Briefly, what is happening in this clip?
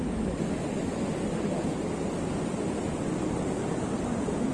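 Mountain river rushing over boulders in rapids: a steady, even rush of water.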